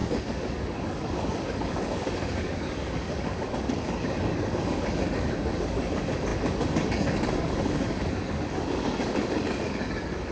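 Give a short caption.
Freight cars rolling past at close range: a steady rumble of steel wheels on rail with fast rhythmic clicking, rising and falling in loudness as the cars go by.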